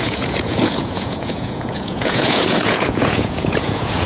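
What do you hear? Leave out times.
Rustling and small clicks of hands rummaging through a tackle bag for fresh ragworm bait.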